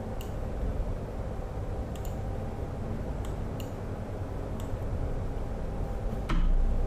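A string of faint computer mouse clicks, about ten scattered through, over a low steady hum. Near the end comes one louder, fuller thump.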